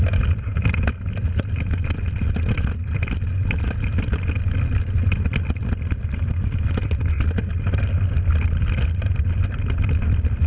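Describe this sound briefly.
Mountain bike rolling fast down a dirt trail, heard from a camera on the bike: a steady, loud rumble of tyres and air, with frequent clicks and knocks as the bike goes over bumps.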